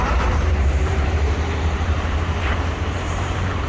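Street traffic: a car passing over a steady low rumble of city traffic, a little louder in the first second or so.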